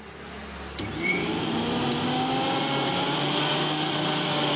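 Mixer grinder's universal motor (carbon-brush type) running with no jar fitted, switched straight onto the mains. About a second in it jumps louder and its whine rises in pitch as it speeds up, then it holds a steady high-speed whine. It is running properly now that the carbon brush that was binding in its holder has been freed.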